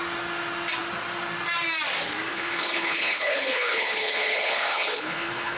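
Flex-shaft rotary tool with a cut-off wheel whining steadily, then grinding into the computer case's sheet-metal panel twice: a short cut about two seconds in and a longer one of about two and a half seconds. During the cuts the whine drops in pitch as the wheel loads up.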